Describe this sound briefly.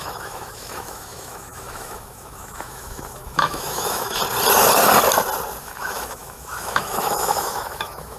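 Brushless RC monster truck on a 3S battery, driven in repeated short bursts of throttle. Its motor and drivetrain whine in uneven surges, with the tyres scrabbling over dirt and straw.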